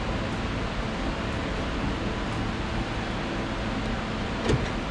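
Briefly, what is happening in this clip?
A steady machine hum with a few metal clinks of a ring spanner on the sway bar link nuts as they are checked for tightness.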